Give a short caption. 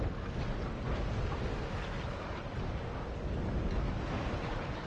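Wind buffeting the microphone over the steady wash of choppy sea around an open fishing boat.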